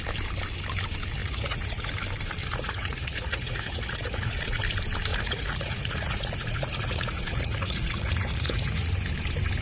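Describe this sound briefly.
Water trickling and pouring steadily, as in a bath being given to a small caged parrot.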